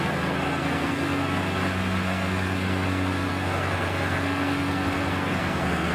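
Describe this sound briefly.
Kubota BX2200 compact tractor's three-cylinder diesel engine running steadily.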